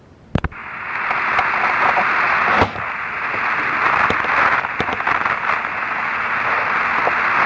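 Radio static on an open communications channel. A faint hiss gives way, about half a second in, to a couple of clicks and a loud, steady rushing hiss. Scattered crackling clicks break the hiss, the sharpest about two and a half seconds in.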